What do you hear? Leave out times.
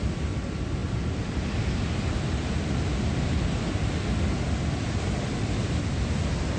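Wind rumbling on the microphone over the wash of a calm sea, a steady noise heaviest in the low end.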